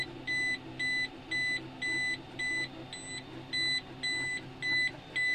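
Baler control terminal in the tractor cab sounding an alarm: a rapid string of short, identical high beeps, about three a second, that stops near the end. It signals a baler fault, here the net wrap failing to go on. The John Deere 7730 tractor's engine runs steadily underneath.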